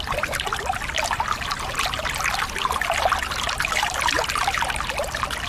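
Shallow stream water rushing over rock close to the microphone: a steady bubbling and gurgling made of many small splashes.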